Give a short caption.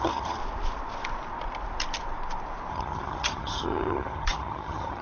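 Scattered light clicks and knocks of hands working plastic adjustable decking pedestals and timber joists, twisting the pedestals to set the frame's height, over a steady outdoor rush with a low rumble.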